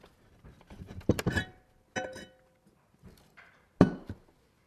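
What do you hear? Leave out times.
Clunks, knocks and metal-on-metal scrapes as a 1930s Leland Electric motor is taken apart, its armature and end bell worked out of the stator housing.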